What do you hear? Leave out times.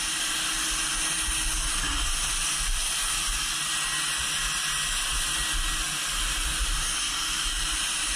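HVLP spray gun spraying Plasti Dip: a steady hiss of air and atomised coating, with a faint steady hum underneath.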